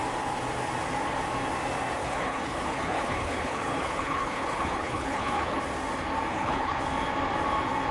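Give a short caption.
Running noise inside an Odakyu 5000 series electric train cruising at speed: a steady rumble of wheels on rail with a steady whine from the drive.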